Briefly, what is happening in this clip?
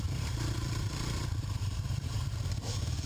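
Dirt bike engine revving up and down under changing throttle while riding a rough trail, with a heavy low rumble and clatter from the bike bouncing over the ground.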